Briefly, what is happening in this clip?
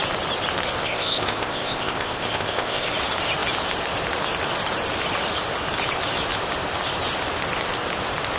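Steady, even hiss and patter of water, with no pauses.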